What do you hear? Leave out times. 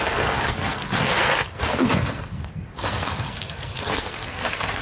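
A bag of potting soil rustling and crinkling as soil is tipped out of it into a pot, in uneven spells of rustle and soil sliding.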